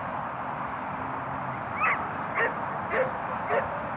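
An animal calling repeatedly: four short calls about half a second apart, starting about two seconds in, over a steady rushing background noise.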